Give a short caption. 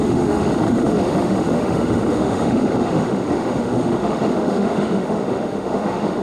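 JR East E233 series electric commuter train pulling away from the platform, its running noise on the rails fading steadily as it moves off.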